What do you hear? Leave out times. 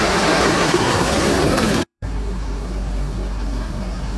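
Dodge D600 truck's 361 Chrysler big-block V8 running on its freshly rebuilt Carter BBD carburetor, loud and steady when heard close up in the engine bay.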